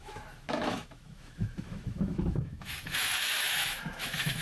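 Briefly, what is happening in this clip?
Frankford Arsenal wet/dry media separator being hand-cranked.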